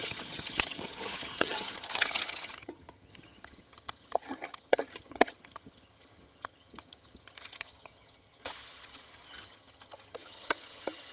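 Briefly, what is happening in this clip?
Eggs sizzling in oil in a small frying pan over a campfire.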